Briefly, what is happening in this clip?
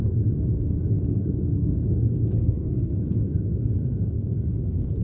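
Airliner cabin noise during the takeoff run and climb: a steady, loud low rumble of the engines at takeoff power.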